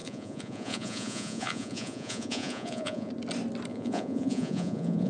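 Plastic LEGO bricks clicking and clattering in scattered sharp clicks as pieces are picked from a pile of loose bricks and pressed onto a baseplate, over a low steady background hum.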